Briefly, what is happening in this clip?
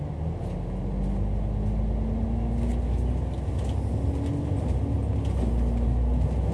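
Dennis Enviro500 MMC double-decker bus heard from inside on the upper deck: the engine and drivetrain tone drops as it slows, rises as it pulls away, holds steady.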